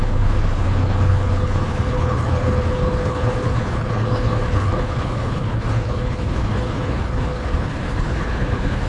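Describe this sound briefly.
Steady street traffic noise: the low rumble of vehicle engines running and passing.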